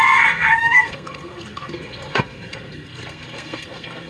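Water trickling and dripping into a fish tank from a hose, over a steady low hum. A brief loud call-like sound comes in the first second, and a single sharp click about two and a half seconds in.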